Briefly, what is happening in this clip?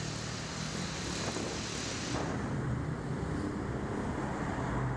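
Road traffic on a busy multi-lane avenue: cars and buses passing in a steady wash of tyre and engine noise.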